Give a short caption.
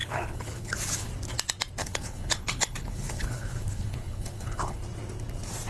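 Close-up eating sounds of beef bone marrow being sucked and slurped out of roasted bones, with many short wet mouth smacks and clicks, over a steady low hum.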